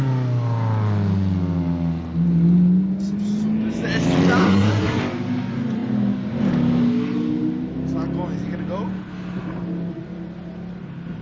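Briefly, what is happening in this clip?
Sports car engines revving hard.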